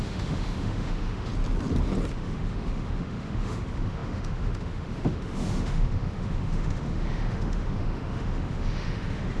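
Wind buffeting a kayak-mounted microphone over a low rumble as a loaded fishing kayak is hauled across the beach, with a few rattles and knocks, the sharpest about four and a half seconds in.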